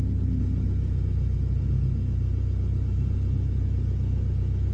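The Mooney M20J's four-cylinder Lycoming engine running steadily at low power, heard as an even, low drone inside the cockpit while the plane lines up for takeoff.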